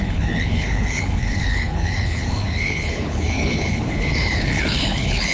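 Bird calling in short repeated chirps about twice a second, with a burst of louder chattering calls near the end, over a steady low rumble.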